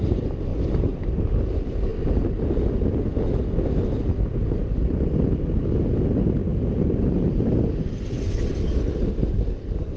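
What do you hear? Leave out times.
Wind buffeting the camera microphone on a Yamaha NMAX scooter riding at speed, a steady low rushing.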